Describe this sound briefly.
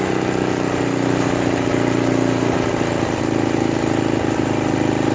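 Tecumseh engine of a Craftsman 522 two-stage snowblower running steadily off choke after a carburetor clean.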